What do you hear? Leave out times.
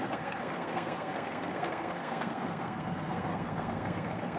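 A steady engine-like drone with a few faint clicks and knocks over it.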